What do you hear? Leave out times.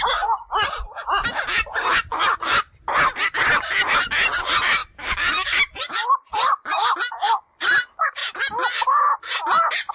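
Black-crowned night heron calls.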